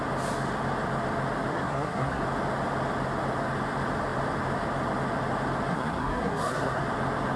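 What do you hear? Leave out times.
Freightliner Class 66 diesel locomotive's two-stroke EMD V12 engine running with a steady low hum as it hauls a container train slowly.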